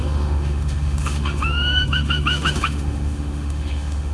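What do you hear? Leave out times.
Backyard chickens clucking.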